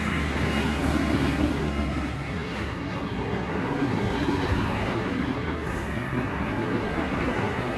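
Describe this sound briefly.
Motor-vehicle traffic noise, with engines swelling and fading as vehicles pass.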